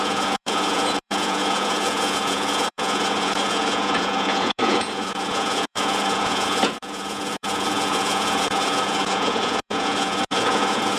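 Pillar drill running and drilling into a metal tube clamped in a machine vice: a steady motor hum with the rasp of the bit cutting. The sound cuts out for an instant several times.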